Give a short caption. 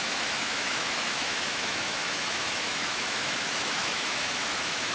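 Steady, even rushing noise of water that does not change or break.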